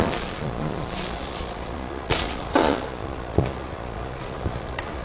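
A few light knocks and clacks as the parts of a camp kitchen box (a metal tray, a collapsible plastic basin) are lifted out and set down.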